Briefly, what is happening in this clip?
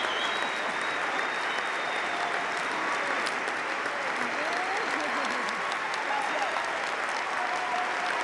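Theatre audience applauding steadily, with scattered shouts and a whistle among the clapping.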